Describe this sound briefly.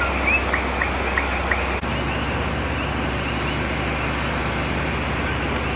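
Outdoor background.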